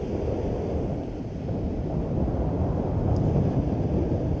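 Wind buffeting the microphone in a low rumble over the wash of surf breaking on the beach, growing a little louder about halfway through.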